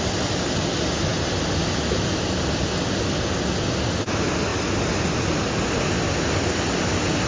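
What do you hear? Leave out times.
Steady rush of water from a dam release jet pouring into the river.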